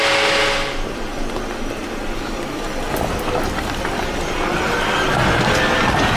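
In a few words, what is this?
electric car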